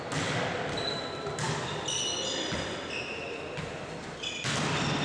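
Volleyball play in a reverberant sports hall: several sharp hits of the ball, short high squeaks in between, over a steady background of players' voices.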